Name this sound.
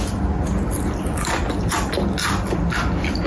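tortilla chips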